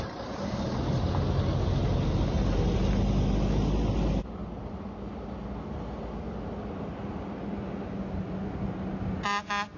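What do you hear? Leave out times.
Heavy-truck diesel engine of a tri-axle dump truck pulling away under load, growing louder as it accelerates.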